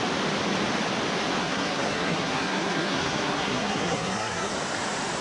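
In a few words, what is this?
river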